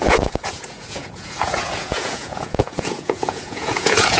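Handling noise as tall black boots are pulled on: soft rustling with a quick cluster of sharp knocks about half a second in and another single knock near the three-second mark.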